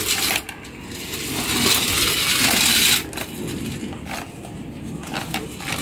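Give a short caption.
Motorised toy robot on a wired remote moving across the floor.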